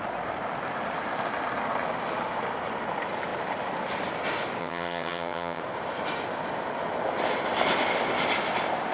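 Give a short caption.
A passing vehicle rattling along the street.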